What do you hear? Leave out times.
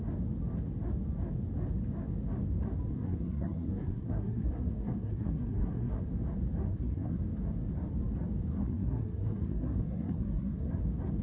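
Airbus A320 cabin noise on final approach with flaps extended: a steady, loud, low rumble of airflow and engines.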